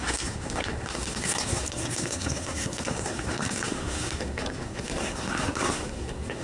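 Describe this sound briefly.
Hand-handling noise: intermittent crinkling rustles with small sharp clicks scattered through, as materials are picked up and handled.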